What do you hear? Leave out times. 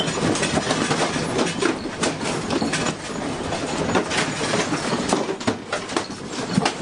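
A house shaking in a strong earthquake: a continuous dense rattling and clattering of walls, fittings and loose objects, with many sharp knocks through it.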